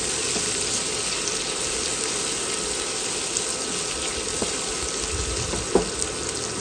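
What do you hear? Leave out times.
Food sizzling steadily in hot oil in a wok while it is stir-fried with a silicone spatula, with a few brief clicks of the spatula against the wok.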